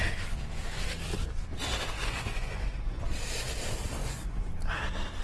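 Loud rubbing and scraping noise close to the microphone, in uneven surges of hiss.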